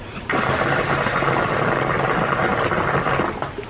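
A long drag on a hookah: smoke bubbling through the water bowl in a steady rattly gurgle for about three seconds, then stopping.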